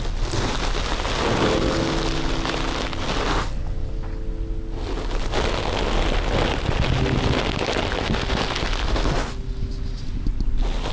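Close crackly rustling and crinkling handling right at a binaural ASMR microphone, going in stretches that stop twice for about a second.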